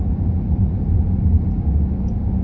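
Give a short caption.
A car's steady low rumble, heard from inside the cabin while it is being driven.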